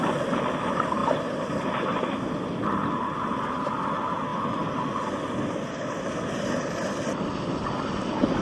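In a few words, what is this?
wind noise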